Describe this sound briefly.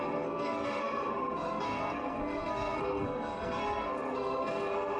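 Church bells pealing continuously, a rapid run of evenly repeated strikes with overlapping ringing tones.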